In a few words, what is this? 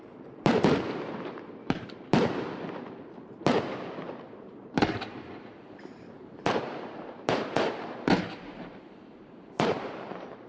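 fireworks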